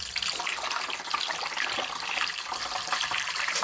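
Coolant being poured into the reservoir of a TIG welder's water-cooling unit: a steady stream of liquid splashing in.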